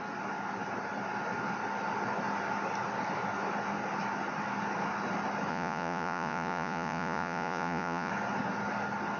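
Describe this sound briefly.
Steam-driven Tesla (bladeless disc) turbine and its generator running steadily under load: a broad steam hiss with several steady whining tones.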